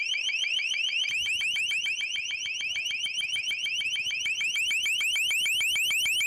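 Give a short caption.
LRAD long-range acoustic device sounding its high-pitched alert tone.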